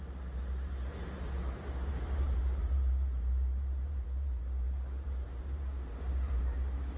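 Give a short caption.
Long Island Rail Road train, a DM30AC dual-mode locomotive hauling bilevel coaches, running past on the tracks with a steady low rumble.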